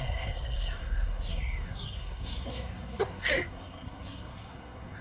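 Small birds chirping, with short whistled calls and falling notes coming every half second or so, over a steady low outdoor rumble. A brief louder sound with a falling pitch comes about three and a half seconds in.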